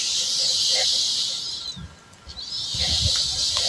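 Two long, faint hissing breaths on a computer microphone, one right after speech stops and a second from just before the middle, with a brief quiet gap between them.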